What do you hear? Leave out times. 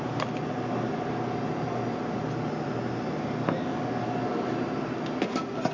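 Steady mechanical hum of a deli shop's room machinery.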